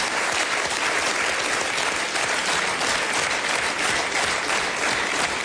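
Studio audience and panel applauding, steady hand-clapping.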